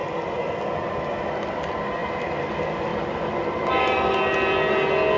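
O gauge model freight train rolling past, a steady rumble of wheels on the track; about three and a half seconds in, the model locomotive's sound system blows a multi-note diesel horn.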